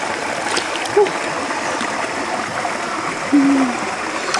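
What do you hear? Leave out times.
A shallow rocky stream running steadily.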